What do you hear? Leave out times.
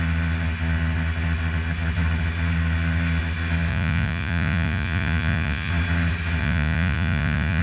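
Snowmobile engine running at a steady cruising speed, a constant drone that barely changes in pitch or loudness, heard from the rider's helmet.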